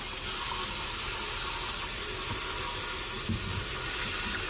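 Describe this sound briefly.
Kitchen faucet running a steady stream of water into the clear plastic tank of a Honeywell HUL430 cool mist humidifier, a continuous splashing hiss as the one-gallon tank fills.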